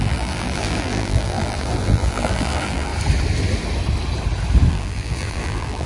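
Wind gusting on the microphone, a low uneven rumble, over small waves washing onto a sandy beach.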